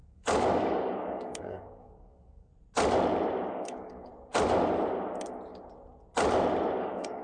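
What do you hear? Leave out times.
Sig P320 pistol fired in slow aimed fire.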